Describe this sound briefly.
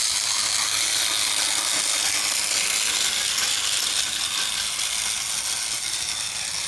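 Small electric motor and gearing of a Playcraft 0-4-0 model locomotive whirring as it pulls its goods wagons around a circle of track.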